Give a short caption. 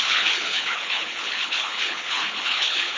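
Heavy rain mixed with hail pelting the ground, a dense steady hiss with scattered small ticks.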